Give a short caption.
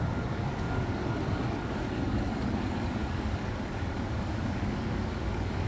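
City street traffic: heavy vehicles such as buses and trucks running past, with a steady low engine rumble.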